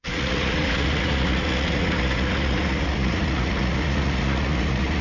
Sound effects > Other mechanisms, engines, machines
clip auto (21)
Auto, Avensis, Toyota